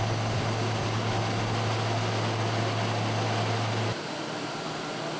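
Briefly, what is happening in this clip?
Steady jet and machinery noise on an air-base flight line.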